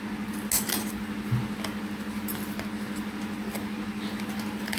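Hand-held single-hole paper punch snapping through a card backed with cardstock and book paper: one sharp click about half a second in, then a lighter click as the jaws open. A low steady hum runs underneath.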